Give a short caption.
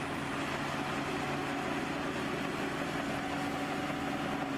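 Diesel engine of a dump truck running steadily as its bed is tipped to unload dirt.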